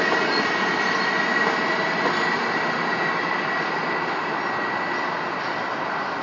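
Siemens Vectron electric locomotive hauling passenger coaches past on the tracks: a steady rumble of wheels on rail with a thin, steady high whine, getting slightly quieter as the train moves away.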